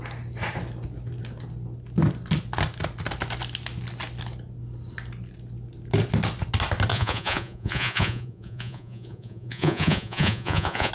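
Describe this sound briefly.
Foil Magic: The Gathering Mystery Booster packs crinkling as they are handled and dealt by hand into piles on a playmat.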